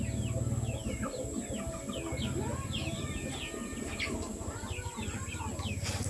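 Birds chirping, many short falling chirps in quick succession, over a steady low rumble.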